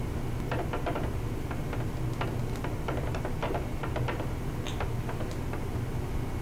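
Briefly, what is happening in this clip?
The film's soundtrack heard faintly over a steady low hum.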